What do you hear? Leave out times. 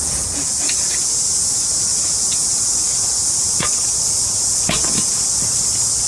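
Steady, high-pitched chorus of cicadas, with a few sharp knocks as sticks of the hut's frame are handled.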